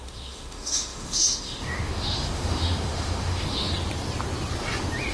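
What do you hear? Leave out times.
Small birds chirping outdoors.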